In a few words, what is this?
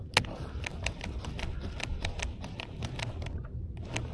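clicking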